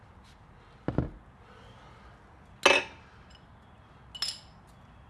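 Three brief metallic clinks and knocks of small brake hardware being handled and set down, the caliper's pad pin and shim: a duller knock about half a second in, the loudest clink about two and a half seconds in, and a lighter tick near the end.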